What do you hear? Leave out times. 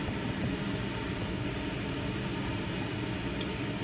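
Steady machine whirring from a fan or motor.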